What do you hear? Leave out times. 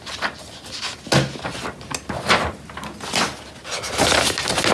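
Sheets of squared paper rustling as they are swapped and laid flat on a desk.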